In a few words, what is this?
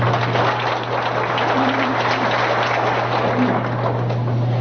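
applause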